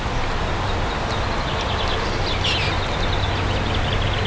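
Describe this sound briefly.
Outdoor lakeside ambience: scattered short bird chirps over a steady low rumble.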